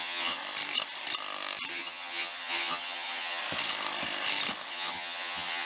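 Corded electric demolition hammer with a wide spade chisel bit chipping into hard, rocky soil at the bottom of a trench. It runs in short, uneven bursts.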